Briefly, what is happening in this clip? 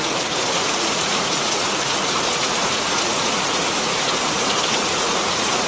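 Rain falling steadily, an even hiss of drops with no change in strength.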